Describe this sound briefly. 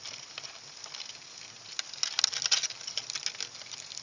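Dense underwater crackling and clicking with scraping bursts, as a crab climbs over the wire mesh of a crab pot and its plastic bait containers.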